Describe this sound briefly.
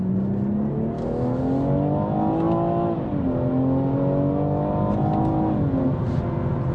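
BMW M240i's turbocharged 3.0-litre straight-six under hard acceleration, heard from inside the cabin.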